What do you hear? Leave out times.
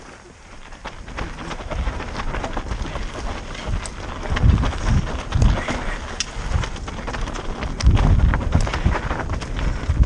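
Mountain bike descending a dirt forest trail, heard from a camera on the bike: tyres running over dirt and roots.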